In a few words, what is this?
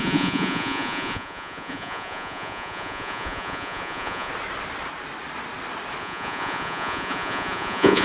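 pouring liquid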